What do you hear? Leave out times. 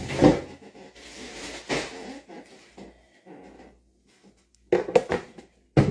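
Irregular close handling noise: rustling, clicks and knocks as things are moved about near the phone's microphone.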